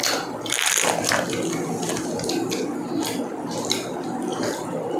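Close-up eating and drinking sounds: sipping from plastic cups of dark soft drink, with chewing and a scattered run of short, sharp clicks and crunches.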